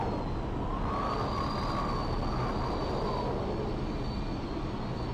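Loud, steady roar of storm wind and sea, with a faint, thin whistle that wavers slowly up and down.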